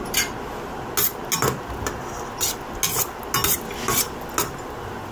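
A metal utensil stirring cashews frying in ghee in a stainless steel pan, clinking and scraping against the pan about a dozen times at an uneven pace.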